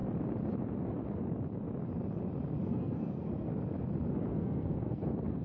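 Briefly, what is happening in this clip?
Komatsu PC200 hydraulic excavator working: its diesel engine running steadily under load, with a dense, even mechanical rumble.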